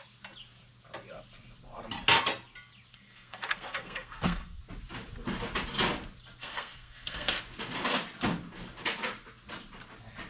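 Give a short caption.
Parts and hand tools being handled during mini bike assembly.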